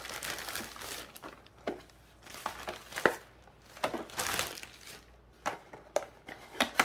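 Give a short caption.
A thin plastic bag crinkling and rustling as items are unpacked from it, in two longer stretches.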